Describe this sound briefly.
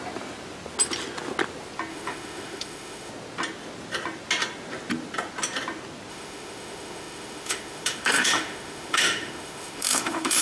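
A socket ratchet wrench clicking as a nut is run down on a suspension bolt through a steel cart frame.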